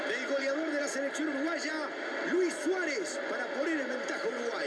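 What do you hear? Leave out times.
Football match broadcast commentary: a commentator talking over a steady background of stadium crowd noise.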